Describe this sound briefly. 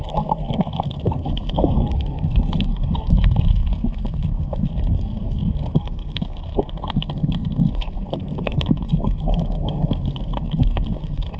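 Underwater ambience picked up by a submerged camera: a muffled low rumble of moving water with frequent scattered clicks and crackles.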